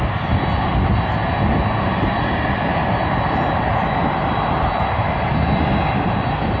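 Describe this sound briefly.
Boeing 747-400ER's four GE CF6 turbofan engines at taxi power heard across an airfield: a steady jet whine and rush over an uneven low rumble.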